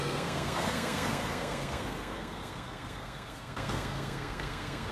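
Steady low hum of a vehicle engine idling, over a haze of street traffic noise, growing a little louder about three and a half seconds in.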